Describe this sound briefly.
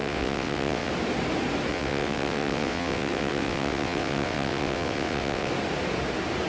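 Automatic tunnel car wash running, with water spraying and cloth wash brushes spinning against a car: a steady, even rushing noise.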